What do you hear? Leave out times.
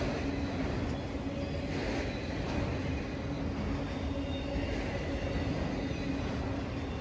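A freight train of multilevel autorack cars rolling past close by: a steady, loud rumble and rattle of steel wheels on rail, with a few sharp clicks as the wheels cross rail joints.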